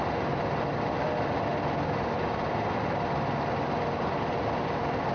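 Steady background noise with a faint low hum, even in level throughout, with no distinct events.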